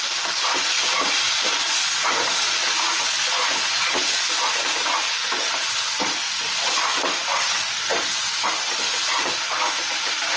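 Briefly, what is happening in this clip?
Badam halwa mixture (ground almonds, milk and sugar in ghee) sizzling in a nonstick frying pan while a plastic spatula stirs and scrapes it in many short strokes.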